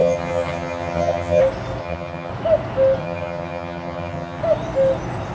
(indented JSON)
{
  "title": "Rummelsburg, Berlin, Germany - Cuckoo",
  "date": "2012-05-14 08:10:00",
  "description": "I was surprised to hear this in the city. Berlin's wildlife is very varied in some areas.",
  "latitude": "52.49",
  "longitude": "13.48",
  "altitude": "32",
  "timezone": "Europe/Berlin"
}